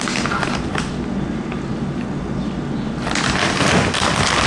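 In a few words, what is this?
snack bag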